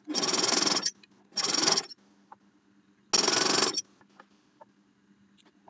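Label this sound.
sewing machine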